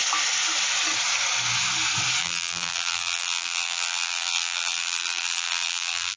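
Onions and freshly added wet masala paste sizzling in hot oil in a kadhai: a steady, loud hiss that cuts off suddenly near the end.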